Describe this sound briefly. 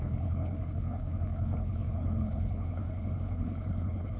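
Small excavator's diesel engine running steadily with a low, even drone.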